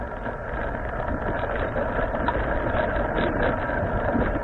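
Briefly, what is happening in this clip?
Steady road and traffic noise heard from a moving bicycle.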